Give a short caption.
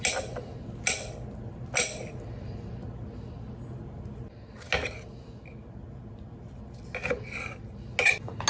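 Kitchen knife slicing a banana on a ceramic plate, the blade tapping the plate at each cut.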